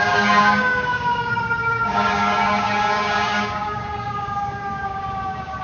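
Fire engine siren wailing. Its pitch slides slowly down for several seconds and jumps back up near the end.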